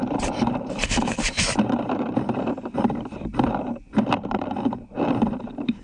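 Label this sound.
paintball marker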